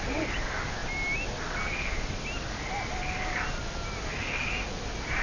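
Countryside dawn chorus: several birds calling with short whistled notes and chirps, mixed with a few rough, raspy calls.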